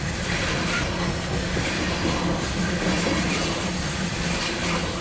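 CSX coal train's hopper cars rolling past at close range: a steady low rumble of steel wheels on rail, with irregular clatter from the cars.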